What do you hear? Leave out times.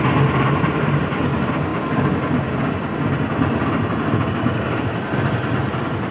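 GEU-40 diesel-electric locomotive standing and idling steadily, heard close alongside.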